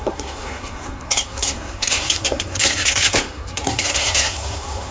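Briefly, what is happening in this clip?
Aluminium foil crinkling and rustling in short crackles, several times, as marinated chicken legs are pushed into place on a foil-lined grill tray by hand.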